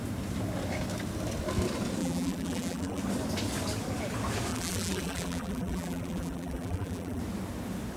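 Steady low rumble of a small boat travelling along a narrow mangrove channel.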